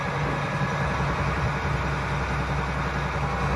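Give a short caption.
John Deere 8640 tractor's six-cylinder diesel engine running with a steady note, broken by a few brief louder noisy moments.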